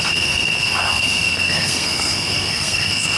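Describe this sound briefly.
Crickets trilling in a steady, unbroken evening chorus on one high pitch, with a faint low hum underneath.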